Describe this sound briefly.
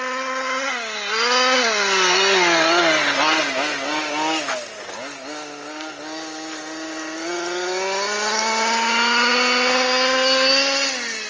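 Two-stroke petrol engine of a Losi 5ive-T 1/5-scale RC truck at high throttle, its buzzing note rising in pitch as it speeds away on long runs, dropping as it slows.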